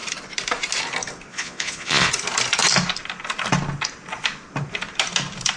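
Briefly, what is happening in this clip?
Hard plastic parts of a Teenage Engineering PO-80 Record Factory kit being handled: scattered clicks, taps and knocks as its housing is lifted and its wires routed.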